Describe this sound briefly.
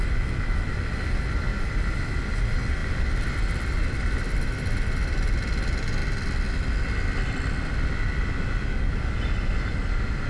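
Wind rushing over an action camera's microphone on a moving motorcycle, over the steady running of a Honda CB150R's single-cylinder engine at riding speed, with a steady high tone through it.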